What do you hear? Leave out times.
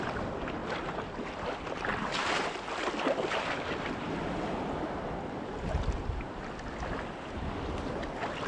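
Shallow sea water sloshing and splashing around a camera held at the waterline, with wind buffeting the microphone.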